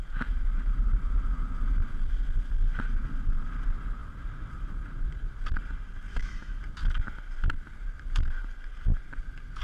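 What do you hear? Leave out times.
Skate skis hissing over groomed snow.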